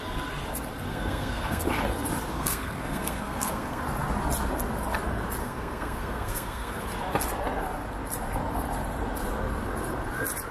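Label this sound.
street traffic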